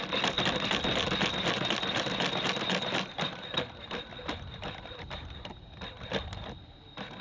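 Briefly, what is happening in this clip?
Ghost Robotics Vision 60 quadruped robot's leg motors working, a rapid mechanical clicking and clattering over a steady high whine.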